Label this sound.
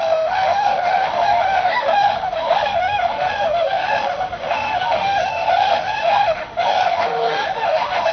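swan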